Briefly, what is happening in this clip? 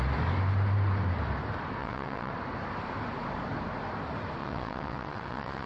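Road traffic.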